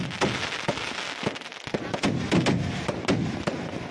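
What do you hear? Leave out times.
Fireworks packed into a Ravana effigy going off.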